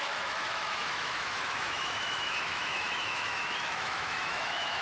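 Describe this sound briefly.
Studio audience applauding and cheering steadily.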